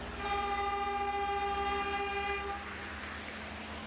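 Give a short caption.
Diesel-hydraulic locomotive (CFR LDH class 82) sounding its horn as the train departs.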